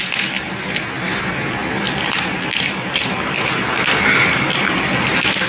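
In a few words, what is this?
wood fire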